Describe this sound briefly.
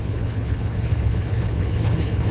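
A diesel freight train.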